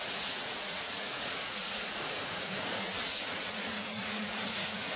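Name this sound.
steam locomotive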